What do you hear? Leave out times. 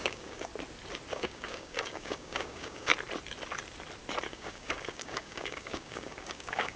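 Close-miked chewing of a nikumaki onigiri, a rice ball wrapped in pork belly.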